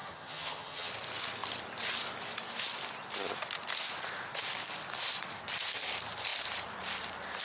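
Footsteps of a person walking over dry leaves and grass, about two steps a second, with some rustling of leaves as the walker brushes through bushes.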